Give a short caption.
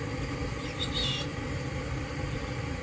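Birds chirping and calling over a low rumble.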